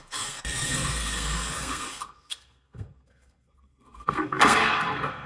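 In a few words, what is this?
power driver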